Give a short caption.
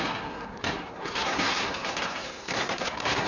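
A paper studio backdrop crashing down and crumpling as a man falls into it.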